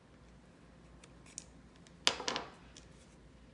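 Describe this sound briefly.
Plastic gear housing and small gears of a Traxxas EZ-Start starter being handled and fitted together.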